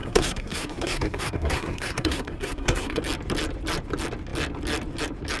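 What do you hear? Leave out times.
Ratchet wrench with a 14 mm socket clicking rapidly and evenly as it tightens a seat belt anchor bolt.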